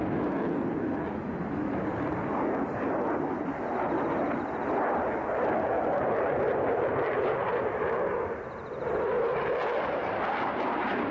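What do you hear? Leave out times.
JASDF F-15J fighter's twin turbofan engines running loud with a rough, crackling jet noise as it flies a banking display turn.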